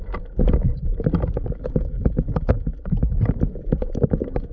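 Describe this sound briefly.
Underwater camera audio during a spearfishing dive: a steady muffled rush of water against the camera, dotted throughout with many short clicks and crackles.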